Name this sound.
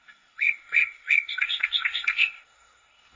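bird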